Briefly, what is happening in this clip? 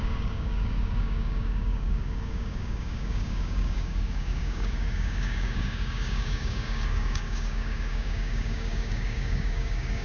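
Passenger van driving at road speed, heard from inside the cabin: a steady low rumble of engine and tyres on the road.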